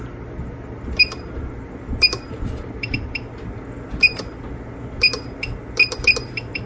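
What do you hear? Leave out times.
Signal generator's front-panel buttons beeping as they are pressed.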